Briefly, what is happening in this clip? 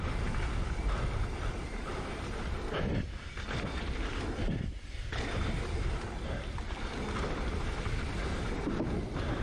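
Mountain bike descending a fast trail: wind buffeting the camera microphone and tyres rolling over dirt and rock, with the bike rattling and knocking over the bumps.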